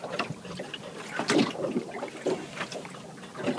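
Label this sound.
water lapping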